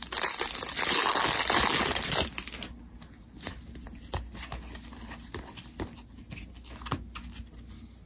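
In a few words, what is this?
card pack wrapper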